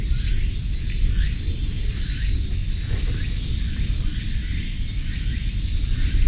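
Outdoor woodland ambience: a high chirping call repeating about every two-thirds of a second over a steady high hiss, with a low rumble underneath.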